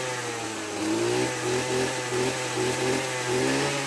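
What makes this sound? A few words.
brush cutter engine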